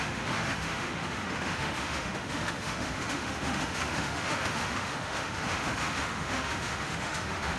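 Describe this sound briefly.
Open freight wagons of a long train rolling past at close range: a steady, loud rumble and clatter of steel wheels on the rails, going on without a break.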